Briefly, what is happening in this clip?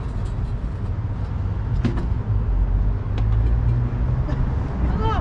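Street traffic: cars passing with a steady low rumble.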